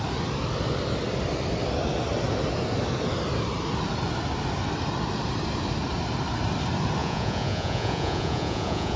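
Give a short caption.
Creek cascading over granite slabs.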